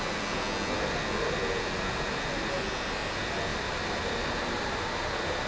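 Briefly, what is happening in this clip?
Coil tattoo machine buzzing steadily as its needle works into skin.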